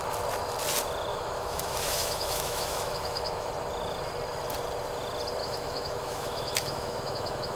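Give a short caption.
Insects, cricket-like, chirping in repeated short high trills over a faint steady outdoor background.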